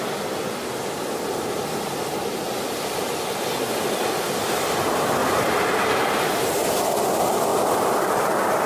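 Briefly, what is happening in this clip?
Ocean surf on a beach.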